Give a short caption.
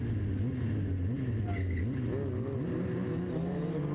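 Sport motorcycle engines revving hard.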